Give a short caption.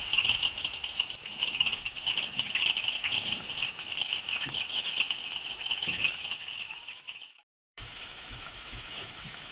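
Garlic frying in hot oil in a steel wok: a loud, crackling sizzle.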